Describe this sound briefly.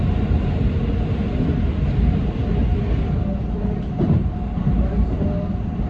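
JR 313-series electric train running, heard from inside the driver's cab: a steady rumble of wheels on rail with a few sharp knocks now and then.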